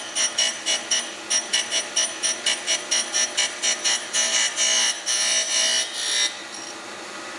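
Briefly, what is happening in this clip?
Kent KGS-200 surface grinder's wheel spinning with a steady whine.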